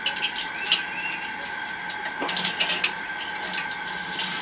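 Propane burner of an outdoor fish-fry cooker running under a pot of oil, a steady hiss with a constant hum, with a few light metallic clicks as a clip-on thermometer is fitted to the pot's rim.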